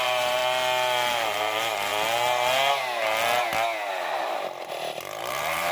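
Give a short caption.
STIHL two-stroke chainsaw ripping lengthwise down a damar log, the engine running hard under load with its pitch rising and falling as the chain bites.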